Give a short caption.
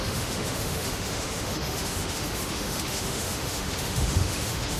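Steady rain with low rumbles of thunder.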